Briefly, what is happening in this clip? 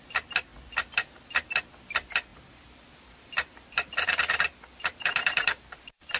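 A small plastic toy ticking and clicking lightly and irregularly.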